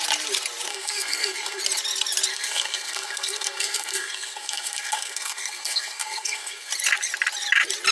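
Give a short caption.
Scattered light clicks and clatter of plastic and metal parts being handled as an LED TV is taken apart.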